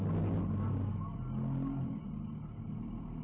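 Demolition derby car's engine revving hard under throttle, heard from inside the stripped-out cabin. It comes in suddenly and loud, with a rough, rattling edge, and sags a little about two and a half seconds in.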